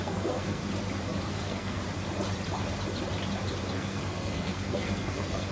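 Water trickling and splashing over a steady low mechanical hum.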